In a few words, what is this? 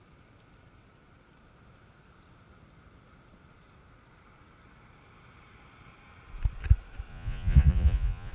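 camera handling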